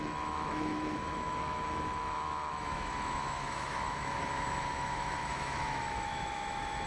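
Electric motor and propeller of an E-flite Apprentice RC trainer plane, heard from on board: a steady whine over a rush of air, stepping slightly lower in pitch twice.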